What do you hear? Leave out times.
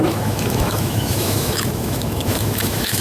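Small clicks, scrapes and rustles of hands working a jig hook out of a caught crappie.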